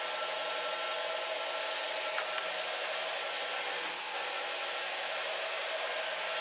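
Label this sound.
miter saw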